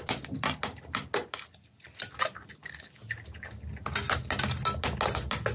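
Metal spoon clinking and scraping against a plate while eating: a quick run of sharp clicks that pauses about one and a half seconds in and picks up again in the second half.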